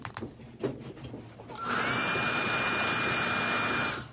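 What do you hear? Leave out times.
A quick run of clicks.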